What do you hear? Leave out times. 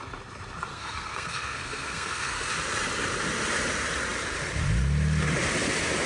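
Off-road pickup truck driving on a dirt trail: a noisy rumble that grows steadily louder.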